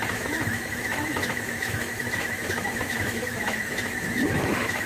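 Electric stand mixer running steadily with a constant high whine, its beater turning tortilla dough in a stainless steel bowl. A brief louder sound comes about four and a half seconds in.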